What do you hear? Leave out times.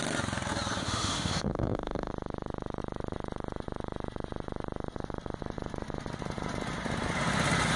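Small engine of a homemade off-road riding-mower kart running hard.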